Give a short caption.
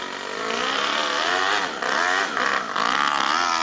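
Toyan FS-L200 two-cylinder four-stroke overhead-cam nitro model engine in an RC car, revving up and down as the car is driven, its pitch rising and falling over and over with a few brief drops in throttle.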